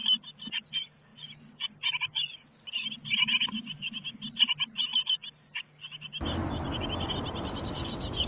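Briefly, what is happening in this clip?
Great tit nestlings in a nest box calling, a rapid run of short high chirps.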